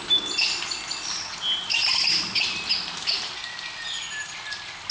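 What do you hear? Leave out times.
Songbirds singing.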